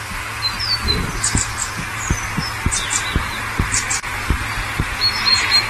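Garden birds chirping in short high calls and quick glides, over a series of about ten soft low thumps between about half a second in and four and a half seconds in, with a steady low hum underneath.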